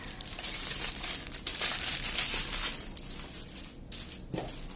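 Small clear plastic bags of diamond painting drills crinkling and rustling as a handful of them is handled and shuffled.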